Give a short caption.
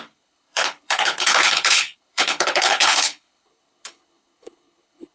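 Small metal magnetic balls snapping together in sharp clicks as strips and chains of balls are laid onto a slab of balls, with short quiet gaps between snaps.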